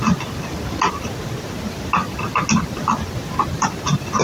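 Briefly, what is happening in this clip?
Small irregular clicks and taps of a circuit board and plastic laptop chassis parts being handled and seated.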